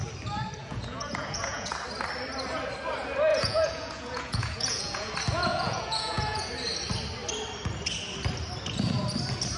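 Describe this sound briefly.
A basketball dribbled and bouncing on a hardwood gym floor during play, with indistinct voices of players and onlookers.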